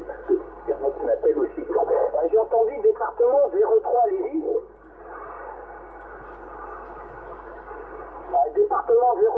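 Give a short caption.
Voices received over a Yaesu FT-450 transceiver's speaker on the 27 MHz CB band, thin and tinny. Steady static hiss fills three pauses between the transmissions.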